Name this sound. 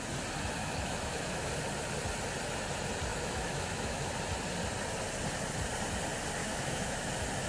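waterfall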